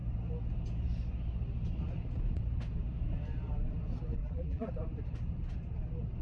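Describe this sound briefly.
Inside a moving bus: the engine's steady low drone fills the cabin, with scattered short rattles and knocks from the body and fittings.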